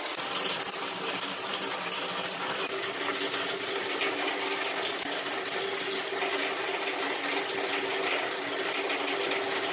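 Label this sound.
machine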